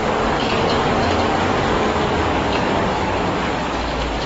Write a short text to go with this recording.
Morning rain recorded from a window facing a courtyard using Zoom H2n.